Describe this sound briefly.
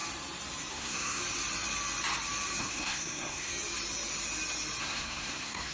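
CNC drilling machine's spindle motor running steadily.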